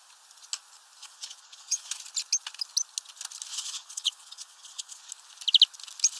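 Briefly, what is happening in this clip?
Irregular light tapping and clicking of great tits pecking at a hanging seed ball.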